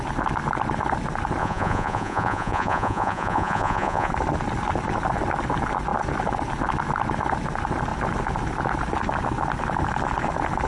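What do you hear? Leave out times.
Electrolysis rust-removal bath fizzing: gas bubbles stream off a rusty meat grinder part clipped to the current in a tub of water, giving a dense, steady crackle of popping bubbles.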